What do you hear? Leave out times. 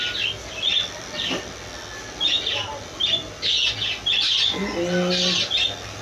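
Small birds chirping, short high chirps coming again and again, over the faint steady hum of corded electric pet clippers.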